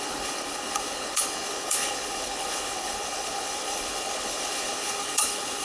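Three sharp clicks over a faint steady hiss: two about half a second apart, one and a half seconds in, then one louder click near the end.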